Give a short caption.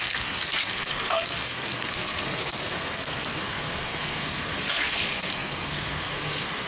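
Spoon scraping and tapping in a cast-iron skillet as noodle stir-fry is scooped out into a wooden cup: a handful of short scrapes and clicks over a faint steady hiss.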